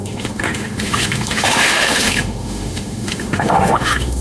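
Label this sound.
sponge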